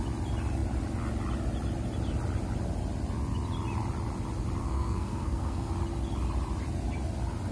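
Strong wind rumbling on the microphone, with a faint steady hum over it from the bamboo sawangan hummer on a flying Javanese kite.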